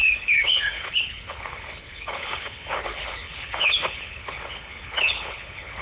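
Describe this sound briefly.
Small birds chirping in several short clusters of quick downward-sliding chirps, over a steady high insect buzz and outdoor background noise.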